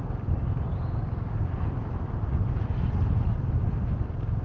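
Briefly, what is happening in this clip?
Wind buffeting the microphone over the steady rumble of a moving road vehicle.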